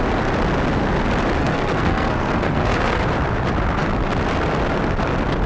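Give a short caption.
Airflow rushing and buffeting over the camera microphone on a hang glider's upright in flight: a loud, steady wind roar with no speech or engine tone.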